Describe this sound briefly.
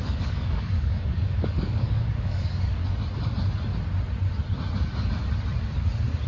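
Double-stack intermodal freight train rolling past at a distance: a steady low rumble of the container cars on the rails.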